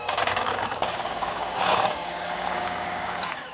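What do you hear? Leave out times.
Five-speed electric hand mixer running with its beaters in thick cake batter, mixing in flour.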